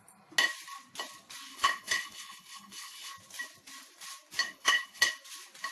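A spatula clinking and scraping against a pan while Byadagi dried red chillies are stirred and roasted, with repeated uneven clinks, about two a second, that make the pan ring briefly.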